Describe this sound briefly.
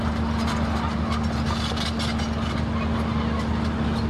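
Komatsu D31A crawler bulldozer's diesel engine running steadily under working load, a constant drone with a rough mechanical rattle over it.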